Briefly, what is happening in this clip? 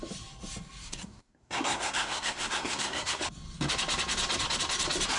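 Hand sanding of cured Bondo body filler on an alloy wheel spoke with 80-grit sandpaper wrapped around a sanding sponge.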